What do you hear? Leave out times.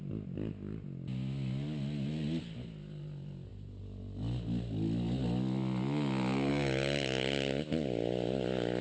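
Suzuki LT-R450 sport quad's single-cylinder four-stroke engine revving hard on a dirt track. Its pitch climbs and drops again and again as the rider opens and closes the throttle.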